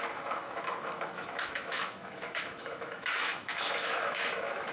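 Plastic ring-track cat toy clattering as a kitten bats the ball around inside it: irregular clicks and rattles, the sharpest about three seconds in.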